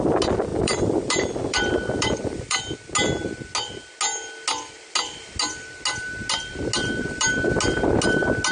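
Hammer striking a welded metal trellis frame on top of a concrete post, about twenty even blows at roughly two and a half a second, each with a metallic ring.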